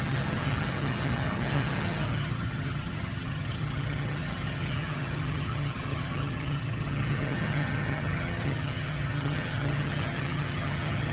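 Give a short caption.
ATV engines running steadily while riding along a dirt trail, a low, even engine drone with only slight changes in speed.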